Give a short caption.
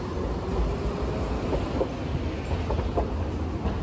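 Hiroden 3900-series "Green Liner" articulated streetcar rolling past on street track with a low rumble. Its wheels click over the rail joints.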